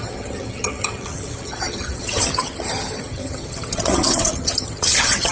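Water from a tap splashing into a ceramic cup held under it, in three short spells, loudest about three and a half seconds in, with a few light clinks of the cup earlier.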